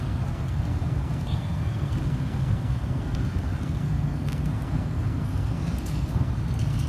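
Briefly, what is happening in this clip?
Steady road-traffic rumble, with a few faint clicks.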